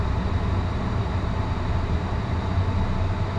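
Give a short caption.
Steady engine and airflow noise of an Airbus A321 heard from the cockpit.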